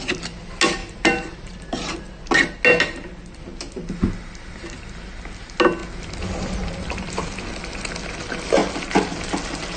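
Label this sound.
spatula stirring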